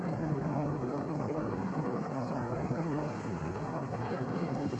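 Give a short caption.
Wind buffeting the microphone and road and engine noise from a vehicle moving along the road.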